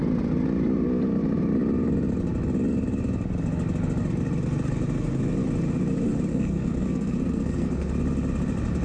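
Dirt bike engine running steadily while riding along a trail.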